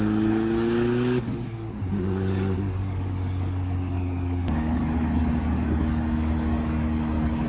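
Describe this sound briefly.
Focus ST engine with a Precision 6266 turbo and a hood-exit dump pipe, heard from inside the car under hard acceleration. The engine note climbs steadily with a high whistle rising alongside it.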